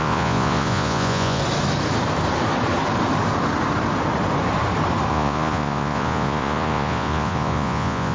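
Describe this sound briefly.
Road traffic noise at a busy city junction.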